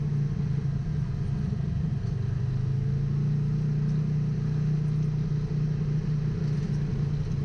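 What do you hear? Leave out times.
Polaris RZR XP 1000 side-by-side's parallel-twin engine running at a fairly steady speed while driving, its pitch rising and falling only slightly.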